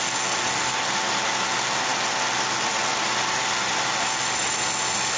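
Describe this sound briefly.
Angle grinder running steadily while the metal spade terminal of a microwave door interlock switch is held against the edge of its spinning disc, grinding the terminal narrower.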